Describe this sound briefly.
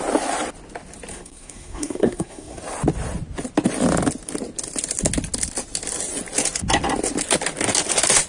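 Hands handling paper and plastic packaging.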